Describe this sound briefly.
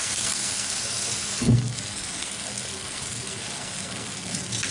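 Kitchen tap running while long-grain rice is rinsed in a bowl under it.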